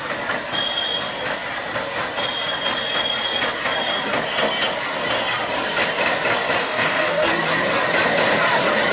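Diesel locomotive hauling a passenger train as it rolls slowly past, after a short silent break at the very start. The engine runs under a steady rumble, and a thin high wheel squeal comes and goes for a few seconds. The sound grows louder as the locomotive draws alongside, with wheels clicking over the rail joints near the end.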